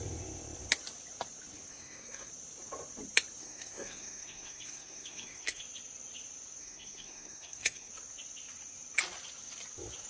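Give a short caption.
Steady high-pitched insect chirring, crickets by its sound.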